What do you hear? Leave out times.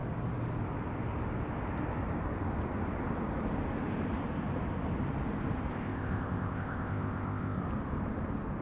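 City road traffic.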